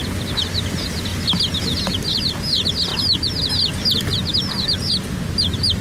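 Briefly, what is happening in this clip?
A brood of newly hatched chicken chicks peeping nonstop: many short, high, falling peeps overlapping in a rapid stream, over a faint steady low hum.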